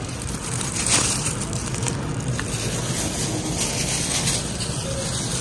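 Thin plastic shopping bag rustling and crinkling as it is handled, with louder rustles about one and two seconds in, over a steady low background hum.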